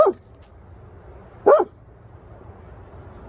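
Dog barking: two short, sharp barks about a second and a half apart, over a faint steady low background noise.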